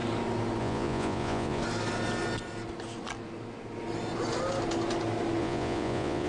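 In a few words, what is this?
claw machine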